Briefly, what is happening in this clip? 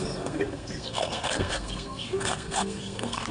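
A kitchen knife cutting through a green bell pepper and striking a wooden chopping board several times, in sharp separate knocks. Chickens cluck and small birds chirp throughout.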